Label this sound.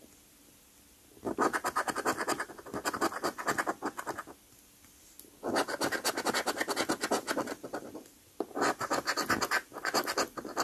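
scratch card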